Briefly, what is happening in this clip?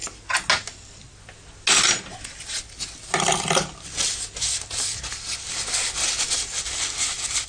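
Sparse small clicks and taps of phone parts and tools being handled on a silicone repair mat over faint background hiss.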